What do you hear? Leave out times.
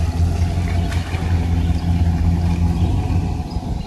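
Pickup truck engine running at low speed as the truck moves slowly along a wet road. A steady low hum, with tyre noise on the wet pavement.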